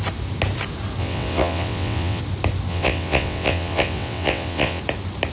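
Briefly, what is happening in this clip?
A stylus tip tapping and clicking on an iPad's glass screen in quick, irregular strokes as letters and numbers are handwritten, over a low steady hum.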